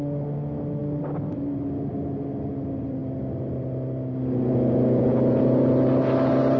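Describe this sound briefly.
BMW S1000RR's inline-four engine running steadily at cruising revs.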